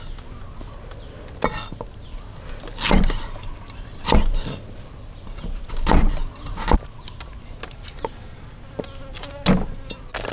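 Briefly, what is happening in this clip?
Knife chopping on a cutting board.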